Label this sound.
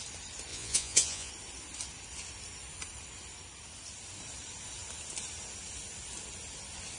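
bean picking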